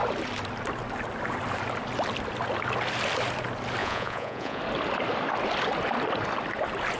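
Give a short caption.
Paddle strokes and waves splashing against a Prijon Seayak 500 LV sea kayak in choppy water, in irregular splashes over a steady wash of sea and wind.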